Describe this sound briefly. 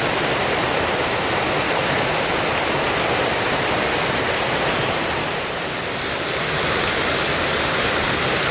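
Stream water rushing and splashing over rocks in a small cascade: a steady, loud rush that dips briefly a few times.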